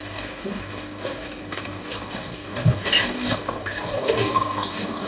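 Plastic packet rustling and small knocks and clicks of kitchen items being handled, with one louder knock about three seconds in, over a steady low hum.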